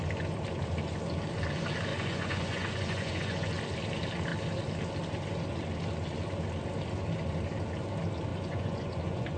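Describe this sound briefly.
Food frying in a frying pan with a steady sizzle and fine crackling, while it is stirred with chopsticks.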